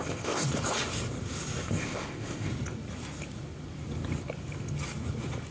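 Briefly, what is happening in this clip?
A cat biting and clawing at a feather wand toy while thrashing in a cardboard pizza box.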